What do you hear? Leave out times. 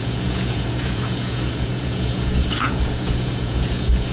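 A spatula stirring spaghetti squash strands through a thick, wet tomato sauce in a speckled enamelware roasting pan: wet squelching, with irregular knocks and scrapes against the pan.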